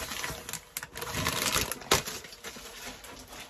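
Butter sizzling and crackling under a quesadilla in a frying pan, a fine steady crackle of small pops, with one sharper click a little over two seconds in.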